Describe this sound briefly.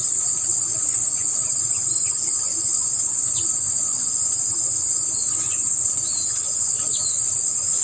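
Steady high-pitched insect chorus with scattered short bird chirps throughout.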